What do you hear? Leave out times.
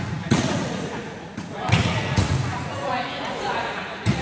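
Volleyballs being struck and slapping on the court floor again and again in a large indoor hall, with players' voices calling out indistinctly between the hits.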